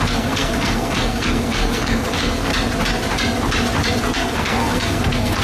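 Dog's paws padding on a running treadmill belt, about three to four steps a second, over the steady hum of the treadmill's motor.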